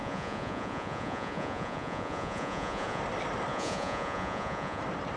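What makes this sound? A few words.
truck engine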